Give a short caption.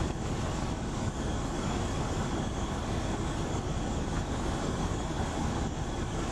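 Helicopter engine and rotor running steadily in flight, a loud constant drone heard from inside the cabin.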